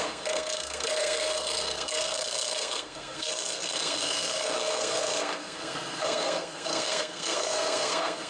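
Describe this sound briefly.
Wood lathe running while a spindle gouge cuts wooden pieces mounted on a pin mandrel: a raspy cutting sound that comes in repeated short passes over the steady hum of the spinning lathe.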